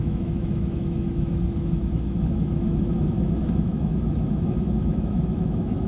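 Airbus A320-200 cabin over the wing while taxiing onto the runway: a steady low rumble of the engines at taxi power with a steady hum running through it.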